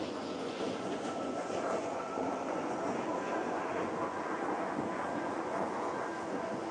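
Waterfall rushing steadily: an even, continuous noise of falling water.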